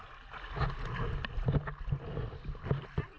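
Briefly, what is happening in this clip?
Water sloshing and lapping against a camera held right at the water surface, with irregular splashes and sharp knocks of water hitting the housing.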